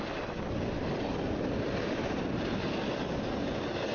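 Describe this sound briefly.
CSX intermodal freight train of double-stack container well cars and trailer flatcars rolling past: a steady rumble and clatter of steel wheels on the rails.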